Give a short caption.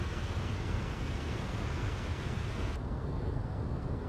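Steady rush of a fast, shallow river running over rocks, with wind rumbling on the microphone. The tone of the rush shifts abruptly a few times.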